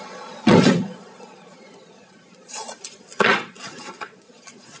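Small wooden pieces handled and set down on a table saw's metal top: a dull knock just under a second in, a sharp knock about three and a half seconds in, and light taps and scrapes between.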